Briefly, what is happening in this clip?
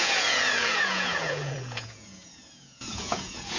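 Mitre saw running while it crosscuts a thin panel.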